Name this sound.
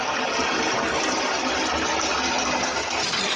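mash tun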